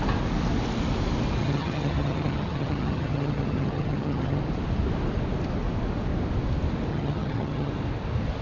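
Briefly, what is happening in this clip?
Loud, steady city street noise in the rain: traffic rumble under a constant wash of rain.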